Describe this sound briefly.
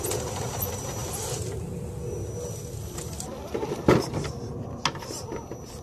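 Electric drive of a 1/10-scale rock crawler whining with a steady high thin tone.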